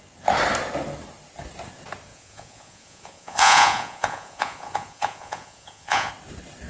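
Handling noise from reassembling a plastic pedestal fan: scattered light clicks and taps of the plastic housing and parts, with a louder short clatter about three seconds in.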